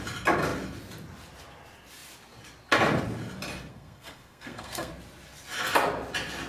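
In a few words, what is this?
banging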